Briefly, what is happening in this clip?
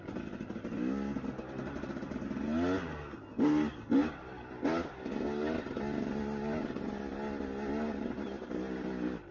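Dirt bike engine being ridden hard on a trail, its pitch repeatedly rising and falling as the throttle is opened and shut, with several short breaks where it drops away.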